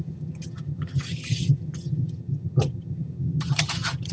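Handling noise from a laptop being turned over and moved about in the hands: scattered rustles and scrapes, with one sharp click about two and a half seconds in, over a steady low hum.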